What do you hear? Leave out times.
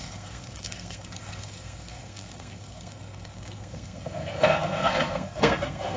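Beaten egg poured into hot oil in a frying pan.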